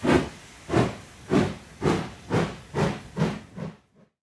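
Steam locomotive exhaust chuffing, about eight beats that come steadily quicker as it pulls away, then stopping abruptly near the end.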